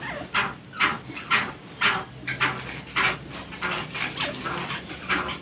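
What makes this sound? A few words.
black francolin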